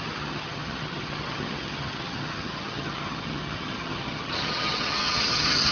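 OO gauge model trains running on the track: a steady whirr of wheels and electric motors. About four and a half seconds in it suddenly gets louder, with a higher whine, as a model diesel locomotive passes close by.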